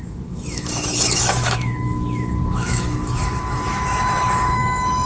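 A 1/24-scale RC crawler's small electric motor whining at a steady pitch as it crawls, starting about two seconds in, over a low rumble. Birds chirp repeatedly in short falling notes.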